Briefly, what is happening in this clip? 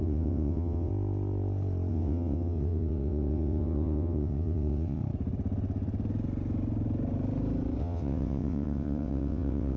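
Off-road motorcycle engine heard from the rider's on-board camera, revving up and falling back again and again as the bike rides the trail.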